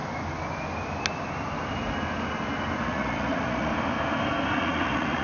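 Jet engines of a CRJ-200 (twin CF34 turbofans) at takeoff power: a whine rises in pitch over the first few seconds and then holds, over a low rumble that grows steadily louder. A single sharp tick about a second in.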